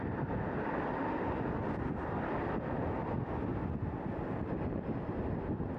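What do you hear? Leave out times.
Boeing 787-9 jet engines running at high power in reverse thrust during the landing rollout: a steady, loud rush. Wind buffets the microphone.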